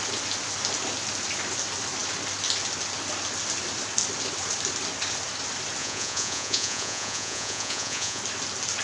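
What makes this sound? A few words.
rain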